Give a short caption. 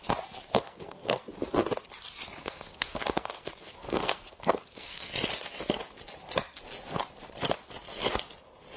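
A person biting into and chewing soft, packed frost: a dense run of crisp crunches and crackles, with the frost crumpling as it is squeezed and broken in the hands.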